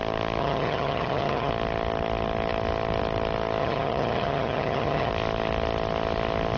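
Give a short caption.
Minibike's Honda GX160 single-cylinder four-stroke engine held at steady high revs at speed.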